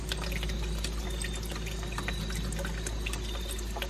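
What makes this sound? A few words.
pouring water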